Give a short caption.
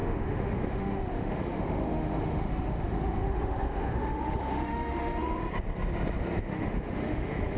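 Go-kart engine heard on board, loud, its pitch climbing slowly, dropping back and climbing again several times as the throttle is worked through the corners, over a steady rumble of chassis and track noise.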